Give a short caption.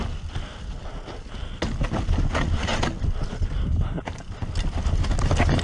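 Mountain bike descending a rough, rocky dirt trail: a continuous rumble with rattling and frequent knocks as the tyres and frame take the rocks.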